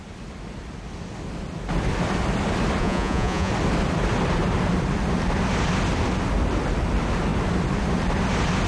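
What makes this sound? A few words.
sea waves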